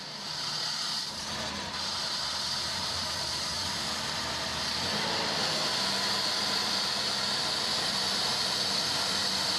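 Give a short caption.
2007 Chevrolet Impala's 3.5-litre V6, 145,000 miles on it, idling steadily. A steady high-pitched sound runs over the engine hum.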